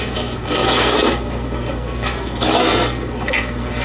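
A person slurping instant ramen noodles, two short airy slurps, over a low steady hum.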